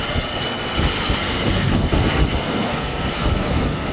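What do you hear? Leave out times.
Jet engines of an easyJet Airbus A320-family airliner spooling up.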